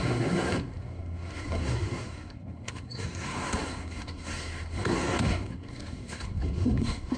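Rubbing and scraping of an insulated refrigerant line set being worked by hand into a plastic line-set channel on a wall, with a sharp knock just before five and a half seconds in. A steady low hum runs underneath and stops about six and a half seconds in.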